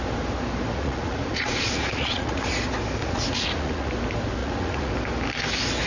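Glossy pages of a photobook being turned by hand: several short, faint paper swishes and rustles, spaced a second or two apart.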